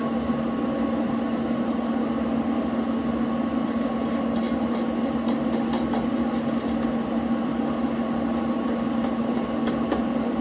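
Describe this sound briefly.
Stick (arc) welding.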